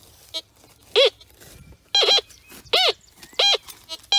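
Tianxun TX-850 metal detector sounding a series of short target tones as its coil sweeps back and forth over a buried object, several of them bending up and then down in pitch, coming faster near the end. The tones mark a non-ferrous target that the detector reads as 50.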